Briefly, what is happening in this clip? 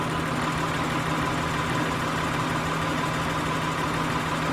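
2003 Acura TL Type S's 3.2-liter V6 idling steadily while it runs on five cylinders: the coil pack on cylinder one is not firing, so unplugging that coil's connector brings no drop in idle speed.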